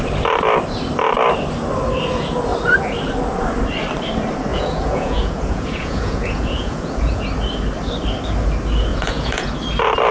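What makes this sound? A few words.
animal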